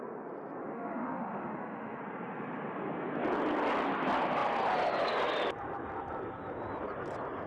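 A-10 Thunderbolt II's twin TF34 turbofan jet engines as the aircraft flies a low pass. A little over two and a half seconds in it grows louder and brighter, with a falling whine as the jet goes by close overhead, then drops back suddenly about two seconds later to a steadier, more distant jet sound.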